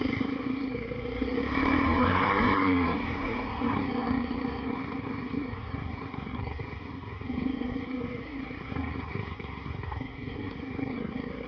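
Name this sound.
ATV engine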